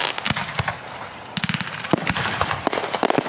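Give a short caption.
Aerial fireworks display: a dense barrage of shell bursts, sharp bangs at irregular intervals over continuous crackling.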